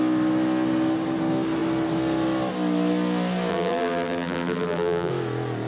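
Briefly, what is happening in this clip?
Unlimited-cubic-inch Outlaw 4x4 pulling truck's engine at full throttle under the sled's load. Its pitch holds.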